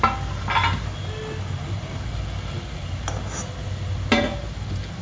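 Steel slotted spoon clinking and scraping against a metal kadhai as fried rolls are lifted out of hot oil, over a faint sizzle of the rolls still frying. There are a few sharp knocks, the loudest about four seconds in.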